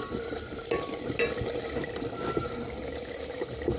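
A metal ladle stirring a pot of cooked vegetable curry on a wood fire, clinking sharply against the metal pot three times: about a second in, half a second later, and near the end. A steady low hiss runs underneath.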